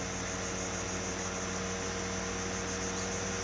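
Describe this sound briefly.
Steady low hum of a boat's engine running at an even pace, with a continuous high, even drone of insects over it.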